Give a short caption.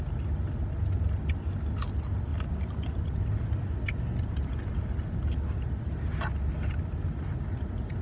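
Steady low rumble of a car's cabin, with scattered small clicks and crunches of someone eating by hand.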